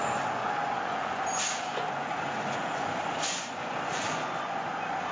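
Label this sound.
siren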